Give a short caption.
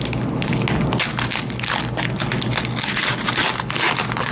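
Foil wrapper of a Panini Marquee basketball trading-card pack crinkling and crackling as it is torn open and worked apart by hand, a dense irregular run of crackles.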